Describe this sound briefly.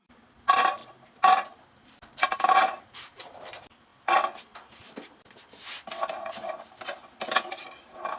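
Jackfruit seeds clattering in a dry aluminium frying pan as they are turned with a metal slotted spatula for roasting: scraping and clinking of metal on metal, with the pan ringing.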